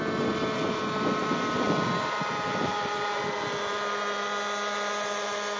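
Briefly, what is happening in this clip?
Radio-controlled scale model helicopter in flight: a steady engine and rotor whine that slowly rises and falls in pitch as it manoeuvres.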